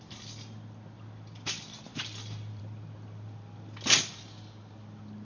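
Quick swishes of a Chinese straight sword (jian) and the practitioner's loose clothing during explosive fajin strikes: several short whooshes, the loudest about four seconds in, over a steady low hum.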